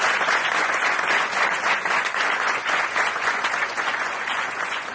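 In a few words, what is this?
applause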